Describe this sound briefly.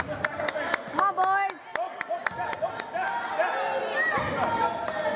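A basketball dribbling on a hardwood gym floor, with players' and spectators' voices echoing through a large hall.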